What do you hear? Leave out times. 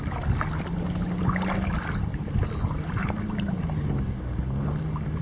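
Water slapping and splashing against a small boat at water level.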